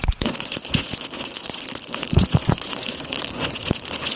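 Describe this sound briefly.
Torrential thunderstorm rain pelting the river surface and the kayak, a dense crackle of countless drop strikes.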